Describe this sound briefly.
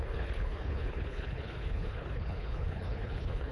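Jet airliner's engines at takeoff thrust.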